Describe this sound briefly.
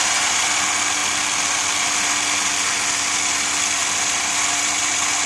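Ryobi 10-inch battery-powered chainsaw running steadily under load as its chain cuts through a tree trunk.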